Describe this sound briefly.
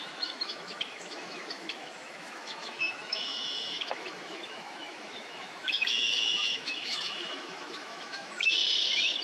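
Songbirds singing.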